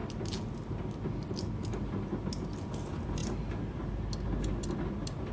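Light, irregular clicks and ticks of a WE Walther P38 airsoft pistol's lower frame and its small parts being handled by hand during disassembly.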